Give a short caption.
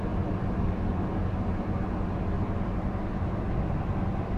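Steady electrical hum from a 1985 Thyssen hydraulic elevator controller cabinet of relays and contactors: a low drone with a higher overtone, over an even, unchanging noise.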